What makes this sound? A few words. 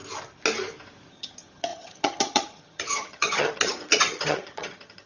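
frying food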